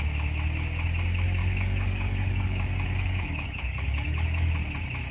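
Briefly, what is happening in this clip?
Small Komatsu wheel loader's engine running under work, its pitch rising and falling again and again as it digs into the sand pile and lifts the bucket.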